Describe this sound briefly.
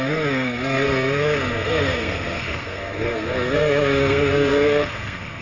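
Off-road enduro motorcycle engine heard from on board, revving up and down as the rider works the throttle and gears over the dirt track.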